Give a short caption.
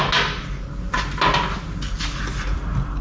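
Scattered light knocks and clicks as hands grip and tug at a dirt bike's engine side cover, which does not come off because one bolt is still in.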